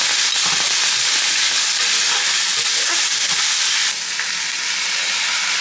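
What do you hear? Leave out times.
Tofu and sliced green onions frying in a pan.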